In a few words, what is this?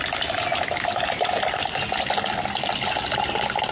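pouring water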